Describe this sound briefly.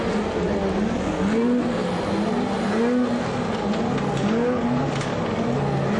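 Racing snowmobile engines revving repeatedly.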